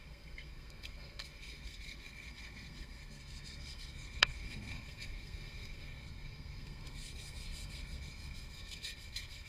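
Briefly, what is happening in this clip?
Rasping strokes of a steel knife blade against stone and fish, coming in runs of quick repeated strokes, over a steady low rumble.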